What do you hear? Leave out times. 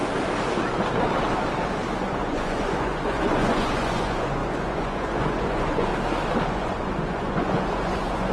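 Wind blowing across the microphone over the rush of waves, a loud, steady noise with a few brief gusts.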